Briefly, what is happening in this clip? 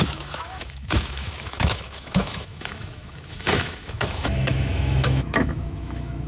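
Sugarcane being chopped with a machete: about a dozen sharp, irregular strikes, with a low steady hum underneath.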